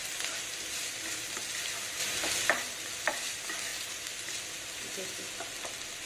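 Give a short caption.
Chopped onion sizzling gently in oil in a nonstick frying pan over a low flame, cooking toward brown, while a plastic spatula stirs it; a few sharp clicks of the spatula against the pan.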